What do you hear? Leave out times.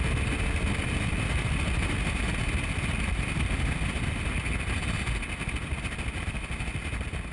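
Honda Ruckus scooter's 49cc single-cylinder four-stroke engine running at a steady road speed, under heavy wind rush on the microphone.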